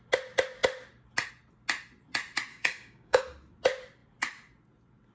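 A red plastic bowl struck with a small plastic knife: about a dozen sharp taps in a loose, uneven rhythm, each with a brief ring, then a short pause before more taps near the end.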